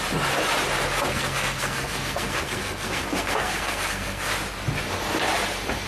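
A cloth rubbing and wiping along steel bar stock, cleaning it down with methylated spirit, in a steady scrubbing sound broken by a few light knocks.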